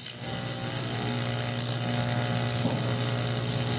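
Steady electric buzz and hum of an AC TIG welding arc on thin aluminum, from a Lincoln welder.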